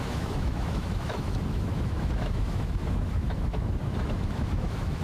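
Wind buffeting the microphone aboard a sailboat under way, a steady low rumble over the wash of the sea.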